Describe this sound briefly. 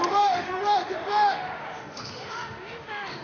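A basketball dribbled on a gym floor, the bounces echoing in a large hall. Players' and the bench's voices call out over it throughout.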